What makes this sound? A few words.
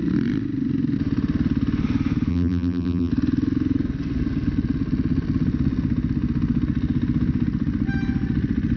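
motorcycle engine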